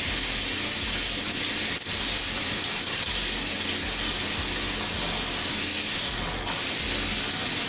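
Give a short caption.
Kitchen faucet running steadily, its stream splashing over hair and hands into a stainless steel sink as the hair is rinsed by hand.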